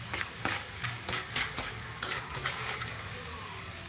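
Breadfruit sticks deep-frying in a wok of oil, sizzling as a wire spider strainer stirs and lifts them, with a string of sharp taps and clatters in the first three seconds. The dry, rustling "sarasara" sizzle is the sound the cook takes as the sign the sticks are fried crisp.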